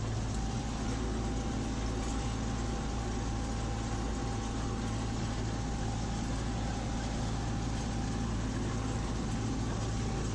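Tractor engine running steadily under load while driving a stalk shredder through sunflower stalks: an even, loud drone with a thin steady high whine above it.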